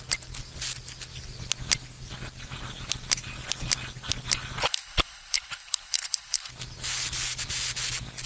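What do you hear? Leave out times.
Computer mouse buttons clicking at irregular intervals, singly and in quick pairs like double-clicks.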